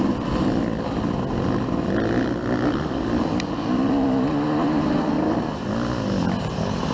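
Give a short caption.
Off-road racing motorcycle engine heard from a camera mounted on the bike, loud throughout, its pitch rising and falling as the rider revs and shifts through the corners and straights of a dirt track.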